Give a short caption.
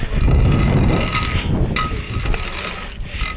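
Trikke carving scooter's wheels rolling over a concrete skate bowl, the noise swelling and fading as it carves up and down the walls, with a couple of sharp clicks and wind on the microphone.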